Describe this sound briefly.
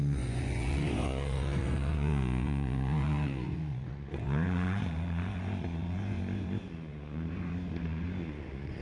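Motocross dirt bike engines revving up and down as riders pass along the track, the engine notes rising and falling over and over.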